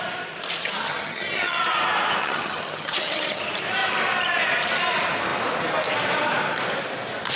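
A hand-pelota rally: the hard leather ball is struck with bare hands and smacks off the front wall and the wooden floor of the fronton. It makes a series of sharp cracks, roughly one or two each second, ringing in the big hall.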